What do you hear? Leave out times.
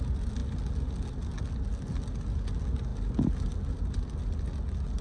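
Car driving on rain-wet city streets.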